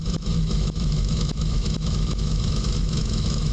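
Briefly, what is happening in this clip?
Inflatable hovercraft's engine and propeller running steadily at cruising speed over snow and ice, a loud continuous drone.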